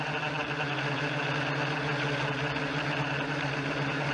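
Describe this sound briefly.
Yuneec Typhoon G drone's electric motors and propellers in flight, a steady multi-tone buzz heard close up from the onboard camera.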